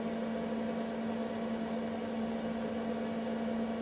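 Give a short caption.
Steady mains electrical hum, one strong unchanging tone with fainter overtones.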